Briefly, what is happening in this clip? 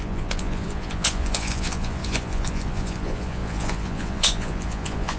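Small cardboard blind box being picked open by hand: a few sharp clicks and crinkles of card and wrapping.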